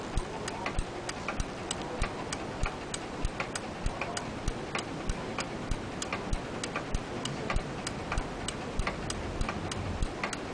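Lux Bluebird pendulum wall clock ticking steadily while running, a quick even tick-tock of about three ticks a second.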